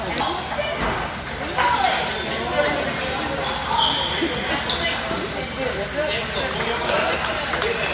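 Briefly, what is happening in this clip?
Table tennis balls clicking off the table and paddles in quick rallies, the short ticks coming in irregular runs with a few louder smashes, over a steady background of voices chattering in the hall.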